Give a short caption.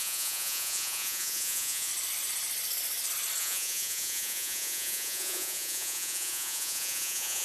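Harbor Freight air-powered engine cleaning gun spraying degreaser onto a bare small-block 350 engine block: a steady, loud hiss of compressed air and spray, with a few brief changes in tone as the wand moves.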